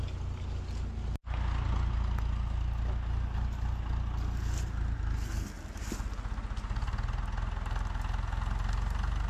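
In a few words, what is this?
tractor engine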